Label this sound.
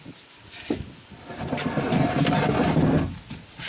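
wood rubbing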